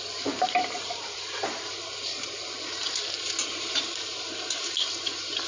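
Tempering spices and a bay leaf sizzling and crackling in hot mustard oil in an aluminium kadai while a metal spatula stirs them. Sharp pops break through the steady sizzle, more of them near the end.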